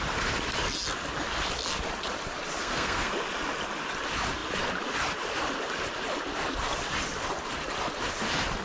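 Shallow stream running over a gravel riffle, a steady rush of water, with wind buffeting the microphone at times.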